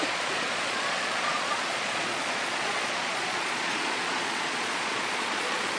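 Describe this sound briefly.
A rainforest waterfall cascading over boulders.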